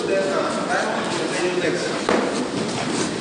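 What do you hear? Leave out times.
Sparring boxers' gloves landing punches: irregular thuds and slaps scattered throughout.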